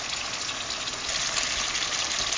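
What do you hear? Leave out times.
Sweet potato slices shallow-frying in oil in a nonstick frying pan until golden brown. It starts as scattered pops and crackles.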